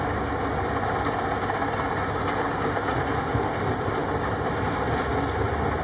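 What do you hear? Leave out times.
Steady, loud din of heavy machinery at a rock-crushing site: a Caterpillar 980H wheel loader's diesel engine running while a mobile rock crusher and screening plant run alongside. No pauses or sharp impacts stand out.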